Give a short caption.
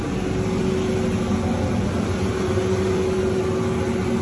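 Commercial tumble dryer running with a steady mechanical hum and rumble.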